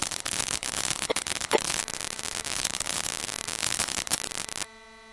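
Quanta output of a Steady State Fate Quantum Rainbow 2 analog noise module: dense, irregular crackling like the surface noise of a vinyl record. It cuts off suddenly about four and a half seconds in, leaving a brief faint hum.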